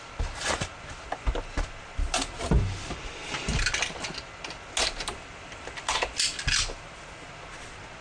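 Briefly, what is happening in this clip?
Hands handling a Panini National Treasures card box: scattered taps, clicks and soft thumps of the hinged lid and box being opened and moved on a table.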